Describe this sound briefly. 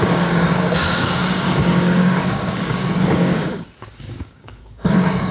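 Electric foot massager running, heard from inside the machine: a steady motor hum with churning from the moving massage parts.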